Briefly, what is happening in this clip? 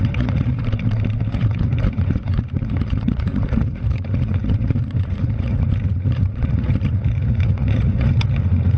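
Cyclocross bike at race speed heard from a GoPro mounted on the bike: a steady, loud wind rumble on the camera housing over the rolling noise of knobby tyres on dry dirt and gravel, with scattered small clicks and rattles from the bike over bumps.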